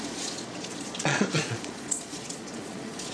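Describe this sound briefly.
Hot stretched suluguni cheese mass squeezed and shaped by gloved hands over a bowl of hot whey: wet squelching with small crackles and drips.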